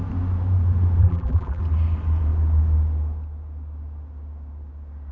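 A low, steady rumble, loud at first, fading away over the second half.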